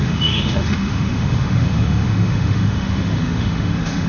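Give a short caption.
Steady low rumble of motor vehicles running nearby.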